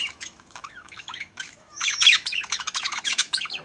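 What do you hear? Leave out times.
Budgerigars chattering in bursts of rapid warbling.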